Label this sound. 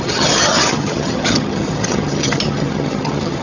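paper trimmer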